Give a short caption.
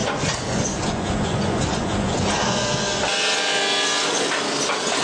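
Muller Martini SigmaBinder perfect-binding machinery running.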